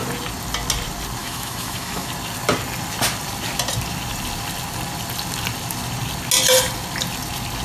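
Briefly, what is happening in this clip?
A metal ladle scooping vegetable soup from a copper pot and pouring it into soup bowls.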